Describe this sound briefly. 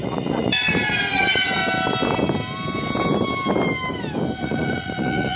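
Radio-controlled model aircraft's motor whining in flight.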